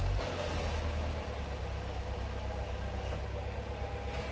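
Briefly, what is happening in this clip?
LKT forestry skidder's diesel engine running hard while its winch pulls on a stump.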